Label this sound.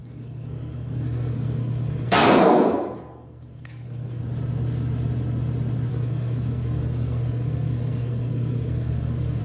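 pistol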